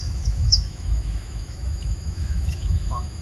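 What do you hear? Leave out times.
Outdoor ambience: small birds chirping repeatedly over a steady high insect drone and a low rumble, with a few short squeaky calls and a couple of sharp clicks.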